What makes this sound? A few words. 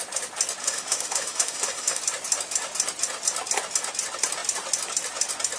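clock escapement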